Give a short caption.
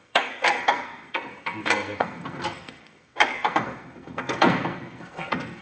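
Steel knocks and clinks as a bolt is worked through a truck's front leaf-spring hanger.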